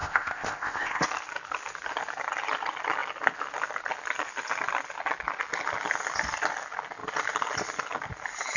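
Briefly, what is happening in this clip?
Footsteps and rustling from someone walking a wet dirt footpath through grass, heard as a steady crackle of irregular small clicks with uneven low thumps.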